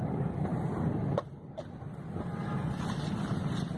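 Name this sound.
road traffic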